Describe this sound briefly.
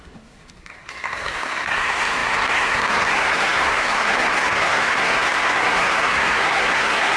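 A large audience applauding in a concert hall.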